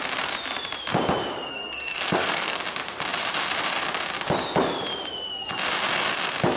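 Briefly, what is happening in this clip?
Fireworks display: repeated sharp bangs of shells bursting.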